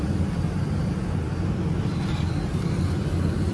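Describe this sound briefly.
A steady low machine hum.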